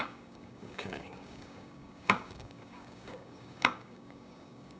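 Chef's knife chopping baby portobello mushrooms on a white plastic cutting board: three sharp, separate chops spaced a second and a half to two seconds apart.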